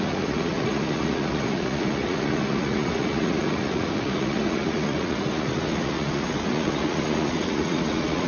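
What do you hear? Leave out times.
Industrial water chiller running under test: a steady, loud machine drone with a low hum from its refrigeration compressors and fans.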